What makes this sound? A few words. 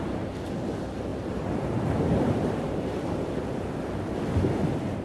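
surf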